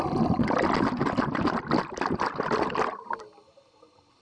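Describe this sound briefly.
Scuba regulator exhaust underwater.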